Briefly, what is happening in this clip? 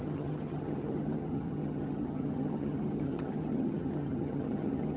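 Cabin noise of a Widerøe Dash 8 turboprop taxiing.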